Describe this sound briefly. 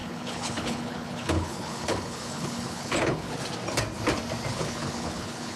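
Heil DuraPack 5000 rear-loader garbage truck on a Freightliner M2 106 running with its hydraulics working: a steady hum under gliding hydraulic whines as the tipper and packer cycle.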